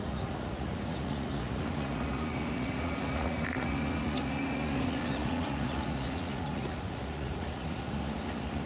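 Electric motor and propeller of a Phoenix Yak 54 RC aerobatic plane in flight: a steady tone held for several seconds, then a short rise and fall in pitch near the end as the throttle or the plane's path changes.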